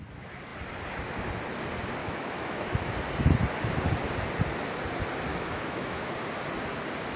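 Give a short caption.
Small waves washing onto a sandy beach, with wind buffeting the microphone in a few low thumps.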